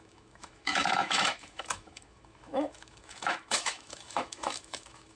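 Scissors and hands working at the stiff plastic packaging of a toy pack: irregular clicks, snaps and crinkles of hard plastic, loudest about a second in, as the tight plastic handle ring is cut and pried off.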